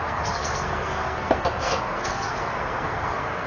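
Steady outdoor background noise with faint high chirping through the middle, and one small soft click just under one and a half seconds in.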